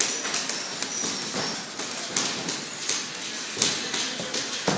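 Boxers sparring in a ring: irregular thuds and taps of gloved punches and footwork on the ring canvas, with one louder thud near the end.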